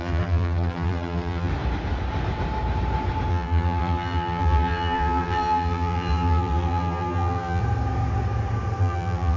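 A BNSF freight train's diesel locomotives passing close by, engines running with a steady low rumble. A whine from the units falls slowly in pitch as they go by.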